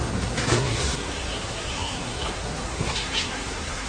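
Outdoor seaside ambience: a steady low rumble, with a few faint high bird chirps about two seconds in.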